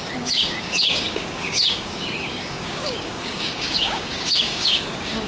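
A songbird chirping: short, high chirps repeated about every half second, with a pause of a couple of seconds in the middle.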